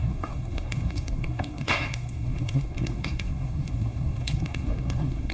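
Knife slicing a lime on a cutting board: scattered small clicks and squishy cuts, with one sharper knock of the blade on the board about one and a half seconds in.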